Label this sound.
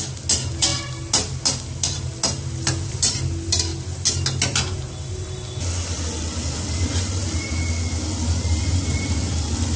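stirring utensils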